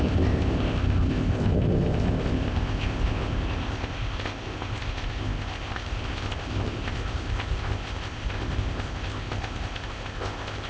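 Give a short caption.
Steady rain falling during a thunderstorm.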